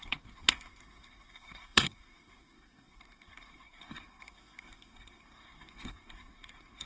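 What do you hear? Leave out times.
Mountain bike riding down a trail: a steady rumble of tyres and rattling bike parts, broken by sharp clacks as the bike hits bumps.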